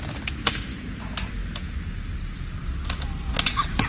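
Skateboard wheels rolling over paving stones with a steady rumble, broken by a few sharp clacks of the board, several of them close together near the end.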